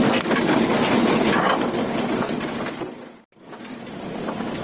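Off-road 4x4 driving over a rough forest track, heard from inside the cab: the engine under a rattling, crackling jumble of the body and the ground under the tyres, with a sharp crack about half a second in and a faint steady high whine. The sound fades out just before three and a half seconds in and fades back up to the same driving noise.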